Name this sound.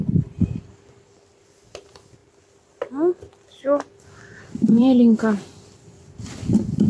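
cordless drill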